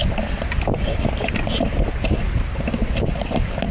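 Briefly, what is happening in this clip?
Wind buffeting the microphone, a steady low rumble, with irregular small knocks and splashes of choppy water against a boat.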